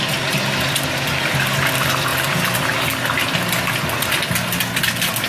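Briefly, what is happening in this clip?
An egg frying in hot oil in a wok: a steady sizzle full of sharp crackles and pops as the oil spits around the bubbling egg white.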